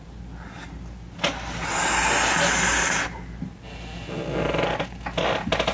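A person blowing out a big cloud of e-cigarette vapor in one long, hissing exhale, starting about one and a half seconds in after a single click, followed by softer, uneven breaths.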